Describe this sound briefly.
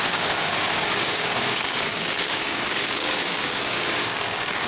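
Demolition derby cars' engines revving up and down over a steady din of engine noise and crowd voices.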